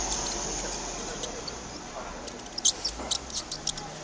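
A mouse in a wire cage nibbling on apple slices. About three seconds in there is a quick run of sharp, high clicks, over a low background hiss.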